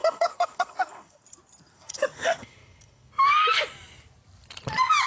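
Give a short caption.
A dog whining and whimpering in several separate short calls that bend up and down in pitch.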